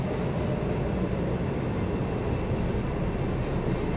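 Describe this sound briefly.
Passenger train running through a tunnel, heard from inside the carriage as a steady rumble and rush of noise.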